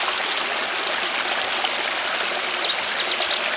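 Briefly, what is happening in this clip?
Shallow stream running steadily over rocks, with a few short clicks and scrapes from a large freshwater mussel shell being worked open by hand.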